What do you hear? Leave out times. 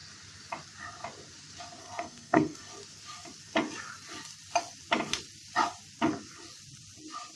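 Onion-and-spice tadka sizzling in a nonstick frying pan while a spatula stirs it, with a steady hiss and many irregular scrapes and taps of the spatula against the pan.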